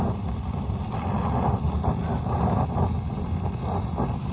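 Brazing torch flame burning steadily on a copper refrigerant line joint, a continuous rushing noise strongest at the low end.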